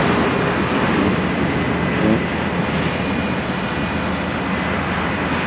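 Heavy tow truck's diesel engine running steadily, with a single brief clunk about two seconds in.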